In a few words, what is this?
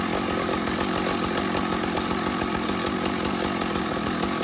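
chainsaw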